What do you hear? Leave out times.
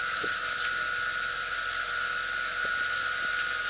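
Pontoon boat's motor running steadily while the boat cruises, a constant high whine over an even hiss.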